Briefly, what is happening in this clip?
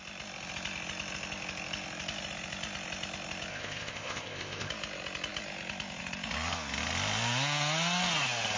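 Two-stroke chainsaw running at idle.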